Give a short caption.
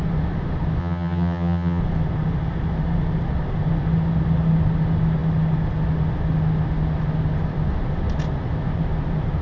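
Steady cockpit noise of an Airbus A320 rolling slowly after landing: engines near idle and airflow, with a steady low hum.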